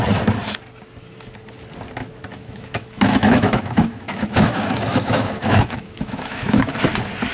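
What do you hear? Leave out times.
A cardboard mailing box being handled and opened by hand: irregular scraping and rustling of the box and its packing, coming in bursts with short pauses between them.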